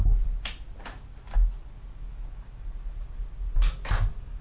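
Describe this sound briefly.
Plastic retaining clips on a Mitsubishi split air conditioner's indoor unit being unsnapped by hand.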